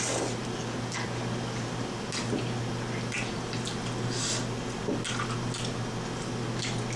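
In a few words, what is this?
eating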